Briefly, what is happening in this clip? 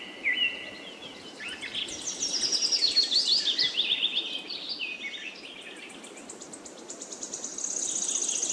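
Birdsong: several birds chirping and trilling over one another, with quick falling trills and a high buzzy note that comes and goes, over a faint steady hiss.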